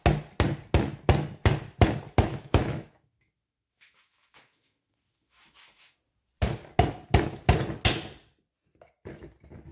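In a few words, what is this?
mallet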